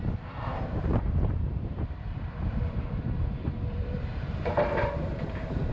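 Volvo EC210BLC excavator's diesel engine working under load as the bucket digs soil, lifts and swings toward the truck. Brief higher hydraulic whines come about half a second in and again about four and a half seconds in, and wind buffets the microphone.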